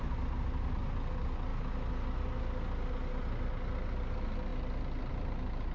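Diesel engine of a parked intercity coach idling steadily, a constant low hum.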